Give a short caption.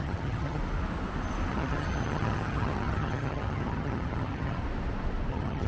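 Busy road traffic.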